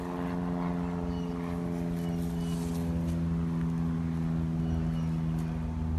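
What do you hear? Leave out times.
An engine running steadily.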